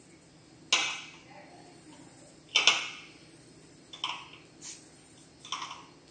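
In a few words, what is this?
pencil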